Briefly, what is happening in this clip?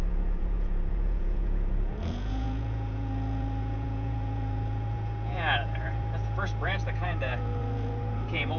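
Diesel engine of a Bobcat T66 compact track loader running under hydraulic load, heard inside the cab, while it is worked to free it from tangled tree branches.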